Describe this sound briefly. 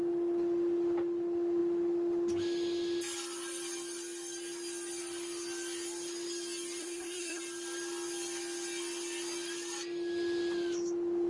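Table saw running with a steady hum, making two rip cuts through an end-grain wood butcher block to trim its edges flat and parallel.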